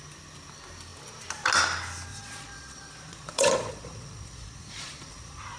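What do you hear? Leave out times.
Chopped onions going into a pan of hot oil and being stirred with a wooden spatula.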